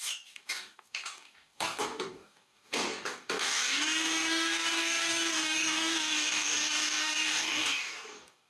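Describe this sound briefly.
Personal bullet-style blender grinding chopped onion, tomato, ginger, garlic and green chilli, with no water added, into a paste.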